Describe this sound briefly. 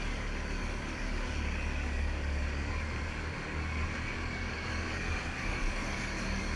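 Indoor rental go-kart running at speed on a lap, heard from onboard: a steady motor and rushing noise that rises and falls gently as the kart speeds up and slows, with a low rumble swelling now and then.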